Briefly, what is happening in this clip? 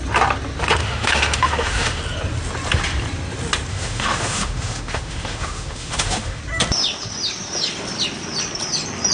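Small birds chirping outdoors.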